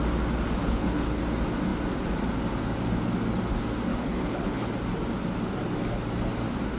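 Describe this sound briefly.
EMU3000 electric multiple unit pulling out of the platform: a steady low rumble of traction motors and wheels on rail, easing slightly as the train moves away.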